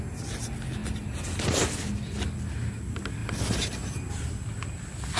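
Two short, loud scratchy rustles, one about one and a half seconds in and another near the end, over a low background rumble.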